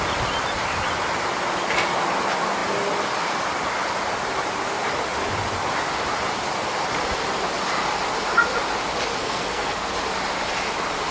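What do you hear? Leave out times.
Steady rushing outdoor background noise.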